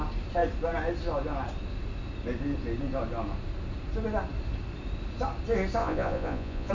Taipei Botanical Garden, Taiwan - Chat between elderly
Chat between elderly, Sony PCM D50 + Soundman OKM II